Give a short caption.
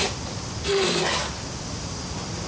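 Screwdriver working the pivot bolt and nut of a wooden folding table's leg: a long run of quick, irregular metal clicks and scrapes.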